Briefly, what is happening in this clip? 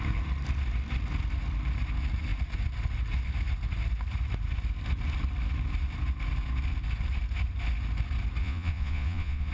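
Cruiser motorcycle riding at a steady speed, heard from the rider's position: a steady low rumble of engine and wind rush, with no revving or gear changes.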